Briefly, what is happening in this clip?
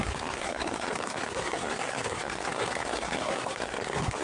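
Heavy rain falling on a surface: a steady, dense hiss of patter, with a few low thumps along the way.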